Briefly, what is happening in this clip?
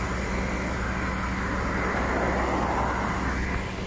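MTS vacuum excavator truck's engine and hydraulics running steadily during tipping.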